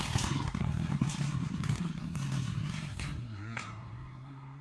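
Rally car's turbocharged four-cylinder engine passing close at speed and fading away down the road, revving hard through its gears with a single sharp crack a little before the end.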